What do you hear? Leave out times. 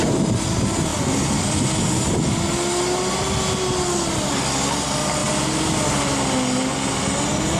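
A heavy engine on construction machinery runs steadily.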